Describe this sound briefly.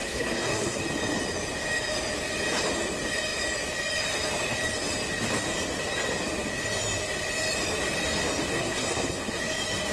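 Empty coal hopper cars rolling past at speed, wheels clacking on the rail joints with a steady high wheel squeal.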